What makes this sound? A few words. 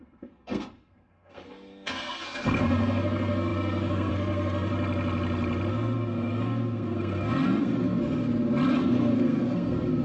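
truck engine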